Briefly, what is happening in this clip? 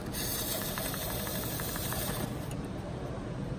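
Core cutter's knife slicing through a cardboard core spinning on the drive chuck, against a plastic platen.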